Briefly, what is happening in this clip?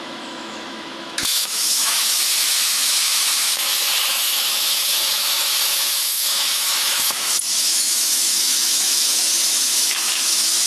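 Plasma cutter set at full power (50 amps) cutting 3 mm steel plate.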